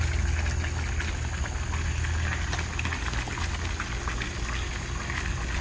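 Microwave oven running with a steady low hum, with a faint bubbling crackle of many small ticks from the iPhone 6 burning inside it.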